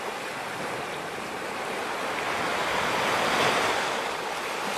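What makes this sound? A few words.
ocean waves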